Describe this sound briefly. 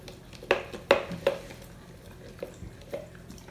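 Golden retriever licking yogurt out of a plastic tub.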